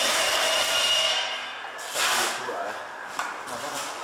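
Steel parts of a YX-P06 single-punch tablet press rubbing and scraping against each other as they are fitted by hand. A first long scrape carries a faint high tone, followed by a shorter scrape about two seconds in and a few light clicks.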